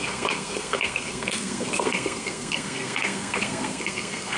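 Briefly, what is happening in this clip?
Close-miked chewing of a soft, frosted Cinnabon cinnamon roll.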